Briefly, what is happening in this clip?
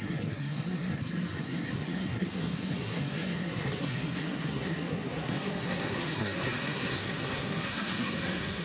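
Boeing 737-800's CFM56-7B turbofan engines running at taxi power: a steady jet rumble with a high whine.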